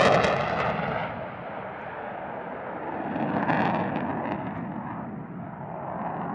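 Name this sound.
fighter jet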